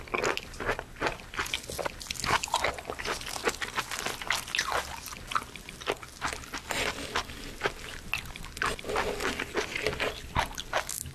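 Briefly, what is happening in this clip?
Close-miked chewing of slippery peeled aloe vera gel eaten from a spoon: wet, sticky mouth sounds with many small sharp clicks, irregular throughout.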